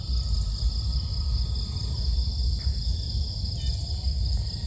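Insect chorus: several steady high-pitched trills at different pitches, over a continuous low rumble.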